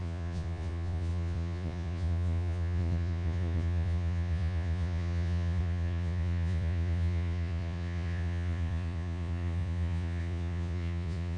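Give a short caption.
Amtrak passenger train passing close by: a steady heavy rumble of the cars with rapid clicking of the wheels over the rail.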